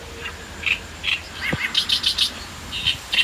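Small birds chirping in short, high notes repeated irregularly, coming more often in the second half, with one soft click about one and a half seconds in.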